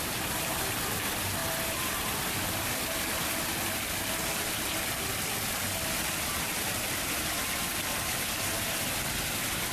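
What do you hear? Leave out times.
Water pouring from a tipped terracotta pot into the basins of a terracotta fountain: a steady splashing.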